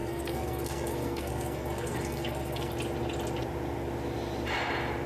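Engine oil dripping and trickling into a drain pan from the freshly removed oil filter's mount, over a steady background hum, with a brief hiss near the end.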